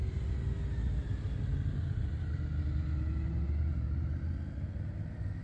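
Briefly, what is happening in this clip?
Motorcycles riding past one after another and pulling away, their engine notes rising and falling in pitch as they accelerate and change gear, over a steady rumble of other passing road traffic.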